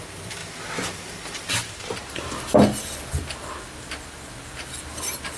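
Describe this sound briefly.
Handling noises from a rusty steel meat cleaver blade being set down and moved about on a cloth-covered wooden bench.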